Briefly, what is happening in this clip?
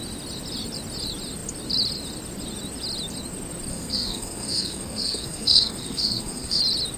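Insects chirping in quick, regular series of short high chirps over the steady rush of a flowing river.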